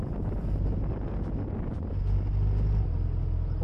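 Wind rushing over the microphone and a vehicle's low engine rumble, heard from inside an open-sided vehicle moving along at speed. The rumble shifts slightly about three seconds in.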